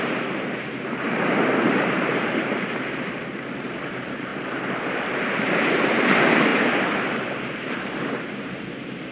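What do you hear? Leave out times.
Ocean surf: waves wash in and draw back.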